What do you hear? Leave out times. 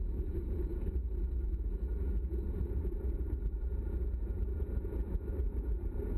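Steady, loud wind rushing over the microphone of a GoPro mounted on the handlebars of a road bike descending fast, heaviest in the low end and without a break.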